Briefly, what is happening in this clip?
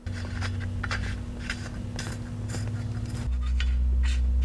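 Irregular metal clinks, knocks and scrapes as AN fittings are screwed into the ports of a B&M transmission cooler and tightened with a wrench. A steady low hum runs underneath.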